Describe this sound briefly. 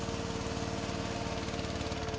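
Micromec mini rice combine harvester running steadily while harvesting, a loud even engine hum with a constant whine over it.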